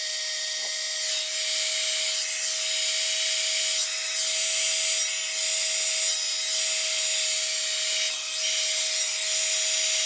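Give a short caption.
Master heat gun running.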